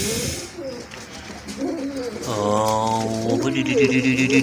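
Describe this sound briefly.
Fantail pigeon cooing.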